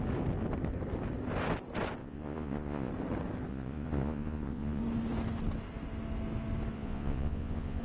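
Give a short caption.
Motorcycle engine running at a steady high cruising speed under wind rush, its drone climbing slowly in pitch as the bike gathers speed.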